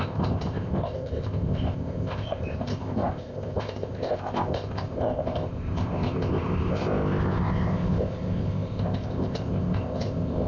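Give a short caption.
Loaded narrow-gauge sugarcane rail wagons rolling slowly, with irregular metallic knocks and clanks from the wheels, couplings and wagon frames.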